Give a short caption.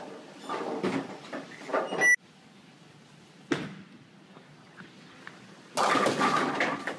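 Bowling alley noise: clattering knocks and rumbles of bowling balls and lanes, with a ball rolling down a wooden lane.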